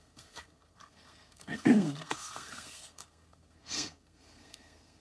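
Glossy pages of an album photobook being handled and turned, with light paper rustles and a short swish about four seconds in. The loudest sound is a brief vocal 'mm' with a falling pitch about two seconds in.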